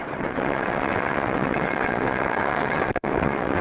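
Steady rushing noise of wind over a helmet-mounted camera and skis sliding on groomed snow during a downhill run, building a little over the first couple of seconds, with a brief dropout after about three seconds.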